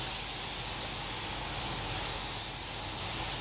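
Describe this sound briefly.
Pneumatic paint spray gun hissing steadily as paint is sprayed.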